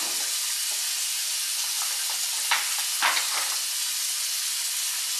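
A steady hiss, with two brief, slightly louder sounds about two and a half seconds in.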